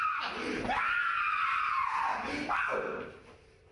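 A man screaming in a high-pitched falsetto: three long, drawn-out screams, each arching up and falling away in pitch, the last one dying out near the end.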